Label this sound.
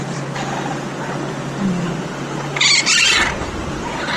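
raccoon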